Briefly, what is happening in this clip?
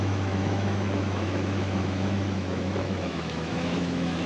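A Toyota 80-series Land Cruiser's engine running at low, steady revs on an off-road trail, with a continuous crackling, spattering noise.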